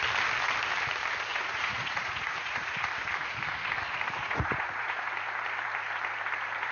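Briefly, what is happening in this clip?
Audience applauding.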